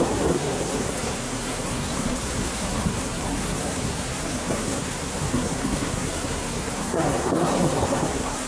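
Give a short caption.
Thunderstorm: steady heavy rain with rolling thunder.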